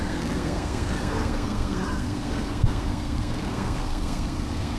Green Ln, Malton, UK - bee swarm ...
bee swarm ... SASS to Zoom F6 ... bees swarming on the outside of one of the hives ...
England, United Kingdom, 10 July 2020, 06:27